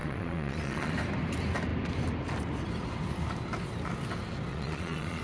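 Axial SCX24 Chevy C10 1/24-scale RC crawler driving down over rocks, its small electric motor and gears running steadily, with a few light clicks.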